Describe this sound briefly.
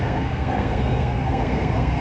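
SRT Red Line electric commuter train running steadily along the elevated track, heard from inside the carriage as a constant low rumble with a faint steady whine.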